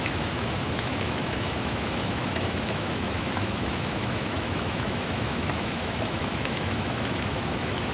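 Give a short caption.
Steady rain falling, an even hiss with a few faint drip ticks scattered through.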